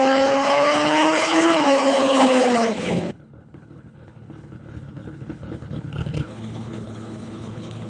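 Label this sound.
car engine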